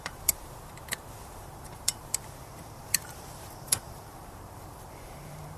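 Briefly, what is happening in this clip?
Sharp metallic clicks at irregular intervals from a socket wrench being worked on a lower-unit bolt of a Johnson 9.5 HP outboard.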